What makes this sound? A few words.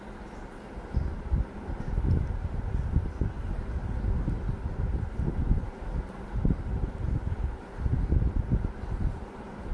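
handling noise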